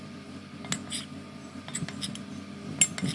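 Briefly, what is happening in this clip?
Irregular clinks and taps of a utensil against a glass mixing bowl as flour is added, over a steady low hum.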